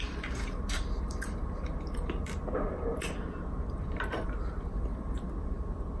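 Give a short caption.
Close-up chewing of food, with scattered sharp clicks of a plastic fork against a takeout container.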